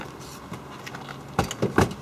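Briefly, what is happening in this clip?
Cases and gear being handled and loaded into a car's open boot: scattered clicks, knocks and light rattles.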